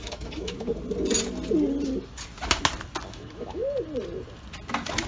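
Buchón pouter pigeons cooing, a run of low wavering coos for the first two seconds and one more short coo near four seconds. Sharp clicks and rattles from the aluminium loft cage door being unlatched and opened come about two and a half seconds in, with more clicks near the end.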